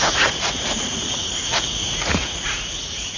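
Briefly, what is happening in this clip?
Tropical forest ambience: a steady high drone of insects.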